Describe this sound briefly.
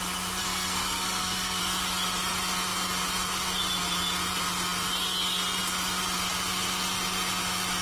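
Electric countertop blender running steadily, its motor holding one even hum as it churns a frothy lemon-juice drink in a plastic jar.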